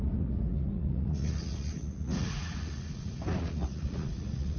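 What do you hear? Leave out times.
City bus engine running at low speed.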